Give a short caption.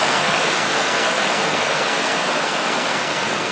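Pyrotechnic stage fountain spraying silver sparks.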